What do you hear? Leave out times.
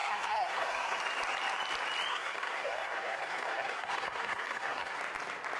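A theatre audience applauding, with shrill whistles and whoops over the clapping.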